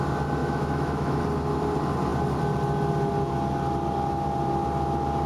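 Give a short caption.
Interior sound of a 2011 New Flyer XD40 bus, its Cummins ISL9 diesel engine running steadily at highway speed with road noise.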